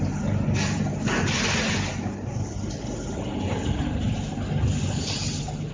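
Cat litter packing machine line running: a steady mechanical hum, with loud bursts of hiss about a second in and again near the end.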